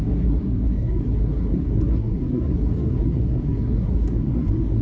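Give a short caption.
Airbus A320neo cabin noise in the climb: a steady low rumble of engines and airflow, with a faint constant high tone above it.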